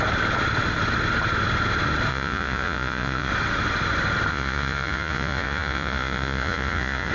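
Adventure motorcycle's engine running steadily at low speed, heard from a camera mounted on the bike itself.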